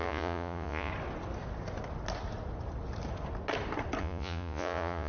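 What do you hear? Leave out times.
Skateboards on a concrete plaza.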